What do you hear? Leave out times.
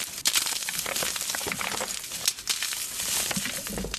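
Small gym chalk cubes filled with glitter being squeezed and crushed by hand: a dense, continuous crunching and crackling made of many small cracks.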